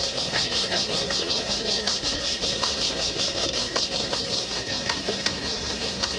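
Homemade Stirling engine generator running unlubricated on PTFE piston seals, with a quick, even beat. A few sharp ticks come through in the second half.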